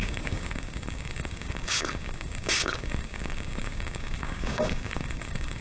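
Two short hissing sprays about a second apart from a pump spray bottle misting liquid onto a toenail, after a sharp click just after the start, with faint small ticks and crackles throughout and another shorter sound near the end.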